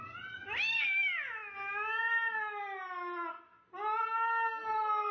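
Domestic cat yowling in two long, drawn-out meows. The first rises sharply in pitch and then falls away; the second is held nearly level.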